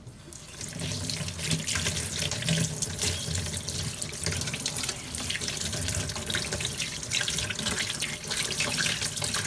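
Kitchen tap water running into a stainless steel sink and plastic bucket, starting about half a second in, as hands rub and rinse a freshly scaled hilsa fish under the stream, with many small splashes.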